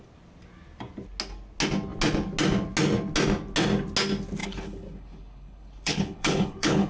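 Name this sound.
hammer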